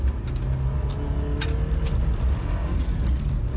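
Inside the cab of a 1998 Suzuki Jimny Wide driving at speed on a dirt road in two-wheel drive: its 1.3-litre four-cylinder engine running under load over a steady low rumble of tyre and road noise, with scattered sharp clicks and knocks.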